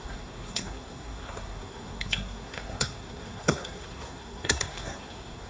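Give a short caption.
A metal spoon clinking lightly against a bowl and soft eating sounds as sujebi, a dough-flake soup, is spooned up and chewed. About six short light clicks come at irregular intervals.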